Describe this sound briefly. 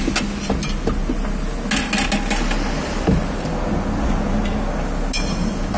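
Scattered clicks and knocks of a manual wheelchair being reassembled, as a rear wheel is fitted back onto the frame, over a low steady hum.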